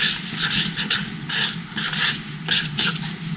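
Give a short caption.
Sharpie felt-tip marker scratching on paper in short, irregular strokes as letters are written, over a steady low hum.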